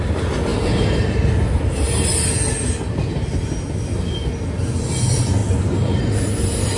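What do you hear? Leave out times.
Double-stack container cars of a CSX intermodal freight train rolling past close by: a steady, loud rumble of steel wheels on the rails.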